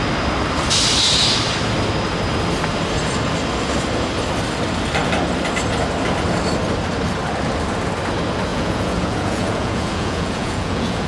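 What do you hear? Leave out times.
Double-stack intermodal container cars of a freight train rolling past, a steady rumble and clatter of steel wheels on rail.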